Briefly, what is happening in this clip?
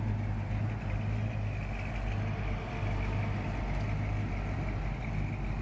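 Classic cars' engines idling as the cars roll slowly past one after another, a steady low rumble.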